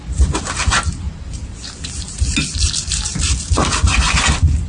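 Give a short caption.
Chef's knife slicing through boiled pork belly in faint back-and-forth sawing strokes.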